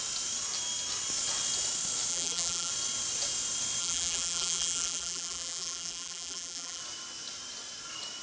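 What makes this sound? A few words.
RC helicopter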